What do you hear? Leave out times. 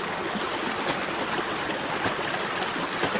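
Steady rush of running water.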